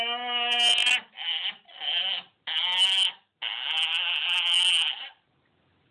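A person yelling loudly without words in five drawn-out cries: the first carries on for about a second, the next three are short, and the last lasts over a second before it breaks off abruptly about five seconds in.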